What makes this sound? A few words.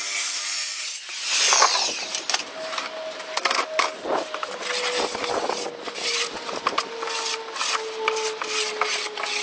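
circular saw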